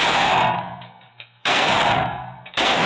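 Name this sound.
rifle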